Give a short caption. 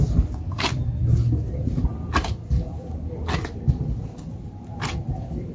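A hand in a plastic glove squeezing and kneading a crumbly mix of mashed potato and breadcrumbs in a glass bowl: the glove crinkles and the mixture squishes and crunches, with frequent sharp crackles and a few dull thumps against the bowl.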